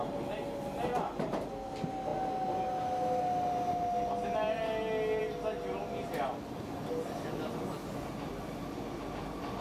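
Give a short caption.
Inside a Kawasaki C151B metro train car under way: a steady rumble of wheels and running gear on the track.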